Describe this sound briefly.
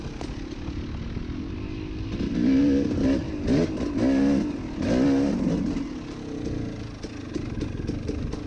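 Dirt bike engine running as the bike is ridden along a trail.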